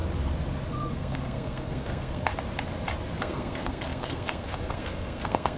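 Keys pressed one at a time on an ultra-thin Felix WriteOn Bluetooth keyboard: faint, irregularly spaced clicks.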